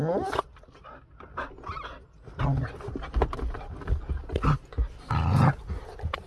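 Two dogs, a white pit bull and a brindle dog, play-fighting. There is a rising yowl at the start, a short growl about two and a half seconds in and a longer, louder growl about five and a half seconds in, with scuffling bumps between.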